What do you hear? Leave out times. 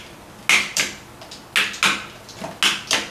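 Fluted pastry cutter wheel rolling through a sheet of partly baked cracker, scoring it into crackers.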